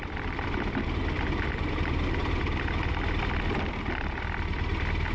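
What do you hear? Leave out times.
2009 BMW R1200RT's flat-twin boxer engine running at low speed, close to idle, steady throughout.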